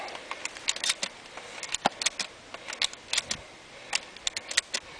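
Pump-action shotgun being reloaded: a run of irregular, sharp metallic clicks as shells are pushed into the tube magazine.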